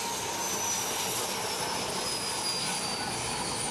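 Bell 205 (Huey) helicopter running on the ground, its main and tail rotors turning. The Lycoming T53 turbine gives a steady rushing noise with a high whine that slowly falls in pitch.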